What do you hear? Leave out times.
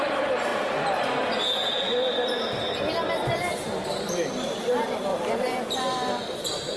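Indoor basketball game in a reverberant sports hall: the ball bouncing on the wooden court, players' voices and shouts, and short high-pitched squeaks scattered throughout.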